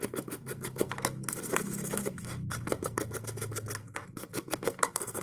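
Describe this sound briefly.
Toothbrush bristles scrubbing a phone's circuit board and a small plastic part in quick back-and-forth strokes.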